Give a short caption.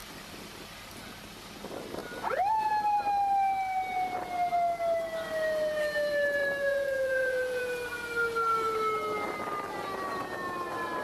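Vehicle siren.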